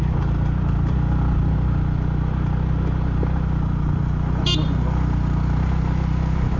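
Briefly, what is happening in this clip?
Yamaha MT-15's single-cylinder engine running steadily under way, over a steady rushing noise.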